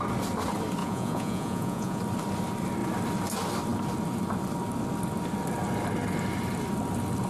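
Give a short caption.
Soup broth simmering in a stainless steel saucepan, a low steady bubbling, with a few light clicks as carrot pieces are dropped in with chopsticks.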